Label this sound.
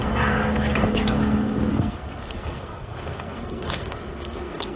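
whispering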